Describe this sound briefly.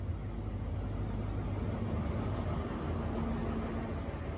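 High Speed Train (InterCity 125) running into a station: the Class 43 power car's MTU V16 diesel gives a steady low drone over rail noise, growing louder as the train draws near.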